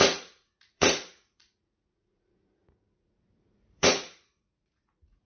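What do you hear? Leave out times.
KJ Works CZ P-09 gas blowback airsoft pistol firing on gas.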